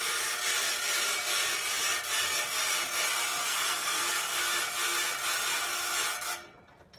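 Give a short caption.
Homemade gravity generator's wheel and drive mechanism running: a loud mechanical clatter over a steady whine.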